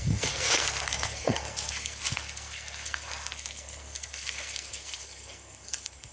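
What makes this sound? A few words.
rustling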